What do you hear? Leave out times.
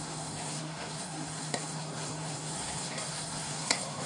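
Chinese sausages sizzling faintly in a small nonstick pan now that the boiling water has cooked off, with a few light clicks of wooden chopsticks turning them. A steady low hum runs underneath.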